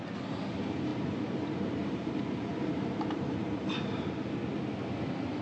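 Gas furnace running in heat mode, burners firing and blower moving air: a steady low hum, with a couple of faint ticks around the middle.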